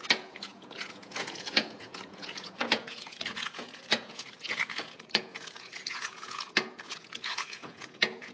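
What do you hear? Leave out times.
Salted duck eggs being cracked by hand against a stainless steel bowl, one after another.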